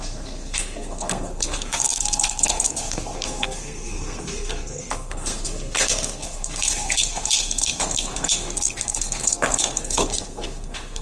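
Backgammon dice and checkers clacking on the board: dice rattle to a stop early on, then a rapid series of sharp clacks from about five seconds in to near the end as checkers are picked up and stacked while bearing off.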